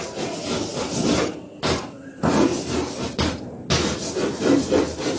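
Chalk scratching on a blackboard as words are written by hand: an irregular run of short scraping strokes, with brief pauses between words.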